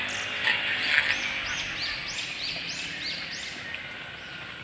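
A bird calling a quick run of about nine short, high chirping notes, roughly three a second, which stops a little before the end.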